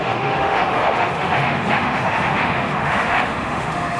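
Steady jet roar of an F-16 fighter's single engine as it banks away overhead.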